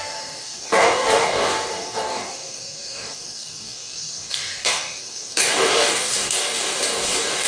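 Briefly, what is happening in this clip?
Arc welding on heavy scrap steel.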